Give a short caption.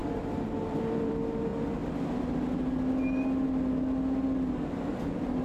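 Volvo B7TL double-decker bus driving, heard from inside on the upper deck. Its engine and ZF automatic gearbox give a steady running noise with a whine that rises and falls in pitch several times as the bus speeds up, slows and changes gear.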